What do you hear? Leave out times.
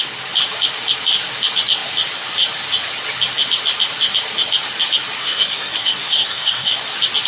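Night chorus of frogs and insects.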